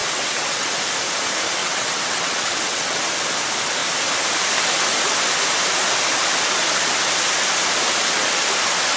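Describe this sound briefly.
A tall, narrow waterfall spilling down a rock cliff, a steady rush of falling water.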